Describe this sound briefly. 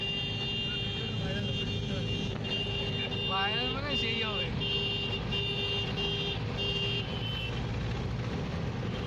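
Steady low rumble of engine and road noise inside a moving car.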